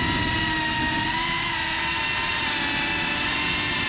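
Motors and propellers of a GEPRC CineLog 35, a ducted 3.5-inch cinewhoop FPV drone, give a steady high whine, recorded by the GoPro on board. The pitch shifts slightly with the throttle, over a rough low rumble.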